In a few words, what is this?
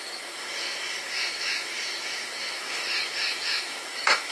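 insects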